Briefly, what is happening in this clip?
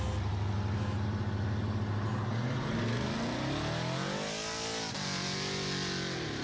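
Pickup V8 engines launching at full throttle in a street race.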